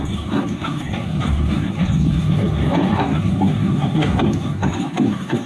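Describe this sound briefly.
Running, splashing water over a steady low hum.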